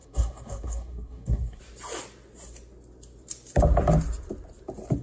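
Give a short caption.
Green masking tape being handled, torn and pressed down inside a canoe hull.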